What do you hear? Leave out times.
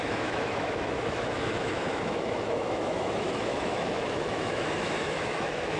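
A diesel-hauled heritage train passing close through a station: a steady, loud rumble and rush of wheels and carriages on the rails.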